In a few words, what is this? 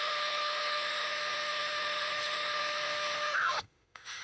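blower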